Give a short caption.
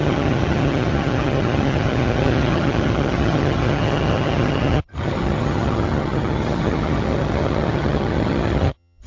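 Steady loud machinery noise of a jaggery plant: the sugarcane crusher's electric motor and gearbox running, and cane juice boiling in open pans.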